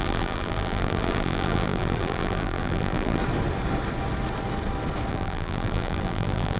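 KTM Duke 390 single-cylinder engine running at road speed under heavy, steady wind rush on the helmet microphone.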